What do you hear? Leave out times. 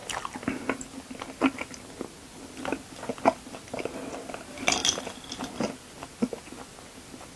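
Close-miked person chewing a mouthful of honeycomb.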